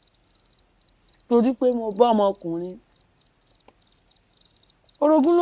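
Crickets chirping in a faint, high, even pulsing trill that keeps going through the pauses in talk.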